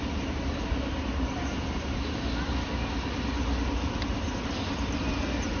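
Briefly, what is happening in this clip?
Engine of an overhead-line maintenance rail vehicle running as it rolls slowly toward the station, a steady low rumble.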